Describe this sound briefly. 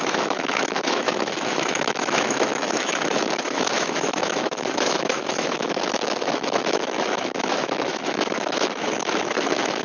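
English Electric Class 37 diesel locomotive D6700 hauling its train, heard from just behind it.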